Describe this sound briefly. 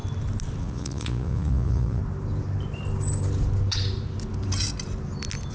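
Birds at a feeder: scattered sharp clicks and taps from beaks and feet on seed and the feeder, with a few faint short chirps. A steady low mechanical hum runs underneath.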